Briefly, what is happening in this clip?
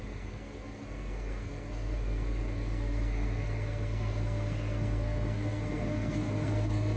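Class 172 Turbostar diesel multiple unit's underfloor diesel engines humming as the train rolls slowly into the platform, growing louder as it draws alongside.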